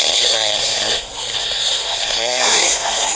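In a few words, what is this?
breath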